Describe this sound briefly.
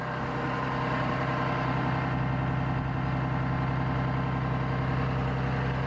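A 2011 Blue Bird Vision school bus engine idling steadily.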